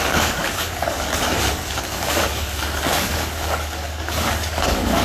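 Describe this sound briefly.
A white plastic liner bag and a woven polypropylene sack rustling and crinkling as they are handled and the liner is tied shut.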